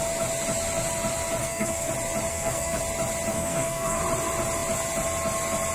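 Hobby CNC diode laser engraver running as it burns into a slice of sausage: a steady electric hum with thin whining tones that shift about halfway through.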